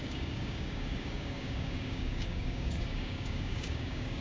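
Scania 124 470 truck's 12-litre straight-six diesel engine and road noise, heard from inside the cab while driving, as a steady low drone. A few light clicks come through it.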